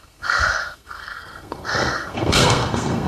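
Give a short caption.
Short breathy gasps and breaths.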